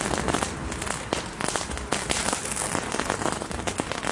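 Small ground firework fountain burning: a hissing spray of sparks with a rapid, irregular stream of crackling pops.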